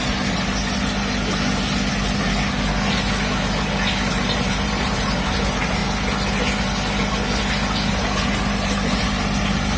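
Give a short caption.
Aquarium filter pump humming steadily, with a constant wash of moving water.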